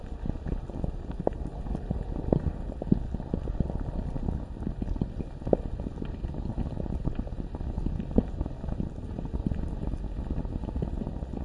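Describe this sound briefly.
Thick, deep bubbling of lava: a steady low rumble with many small pops and bursts of bubbles, some louder than others.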